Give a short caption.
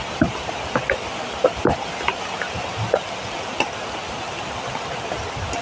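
Steady rain hiss, with irregular sharp taps of raindrops striking close to the microphone.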